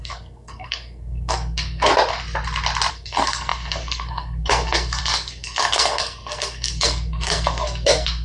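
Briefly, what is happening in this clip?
Plastic food packaging crinkling and rustling in irregular bursts as it is unwrapped and handled, over a steady low hum.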